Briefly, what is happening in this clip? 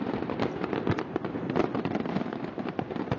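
Aerial fireworks shells bursting in a dense, continuous barrage, booms overlapping one another with crackling between them and no pauses.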